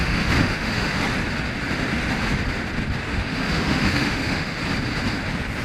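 Steady rush of strong wind and churning sea water around a rigid inflatable boat under way in rough, whitecapped seas.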